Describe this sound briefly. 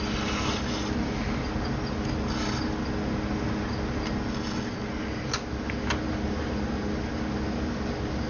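Small handling sounds of steel tweezers and masking tape on a plastic model.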